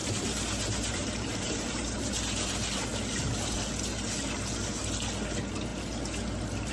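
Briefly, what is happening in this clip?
Kitchen tap running in a steady stream.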